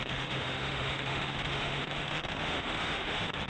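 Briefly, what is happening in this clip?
Onboard sound of a Ducati 888's 90-degree V-twin engine running at a fairly steady pitch, smothered in heavy wind rush on the microphone and heavily overloaded.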